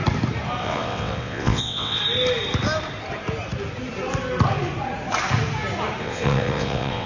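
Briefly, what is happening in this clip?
Indoor basketball game.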